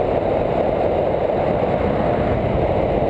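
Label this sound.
wind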